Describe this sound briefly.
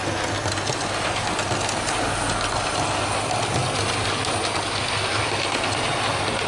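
Märklin H0 model trains running on metal M-track: a steady rolling rush peppered with small clicks of the wheels over the rail joints and points.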